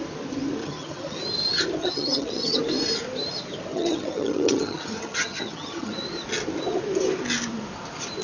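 Doves cooing repeatedly in low, rolling phrases, with small birds giving short, high chirps over them.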